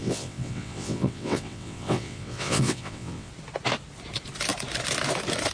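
Cardboard trading-card box being opened by hand, with a few light knocks and taps, then foil Pokémon booster packs crinkling as they are lifted out over the last second or so.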